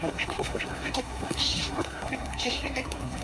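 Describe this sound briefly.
Mallard ducks quacking among a crowd of waterbirds.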